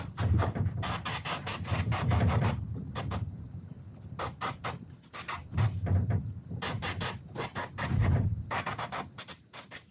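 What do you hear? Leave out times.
Airbrush spraying paint in many short hissing bursts, with the trigger pressed and released again and again, mixed with a few soft handling knocks.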